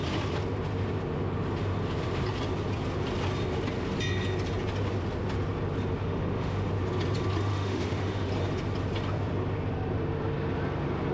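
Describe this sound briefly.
John Deere 4066M tractor's diesel engine running steadily, driving a Fieldmaster flail mulcher through gorse.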